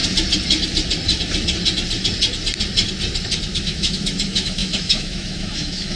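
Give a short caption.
A 15-inch-gauge steam locomotive moving along the track beside its coaches: a quick run of clicking beats over a low rumble, growing fainter as it draws away.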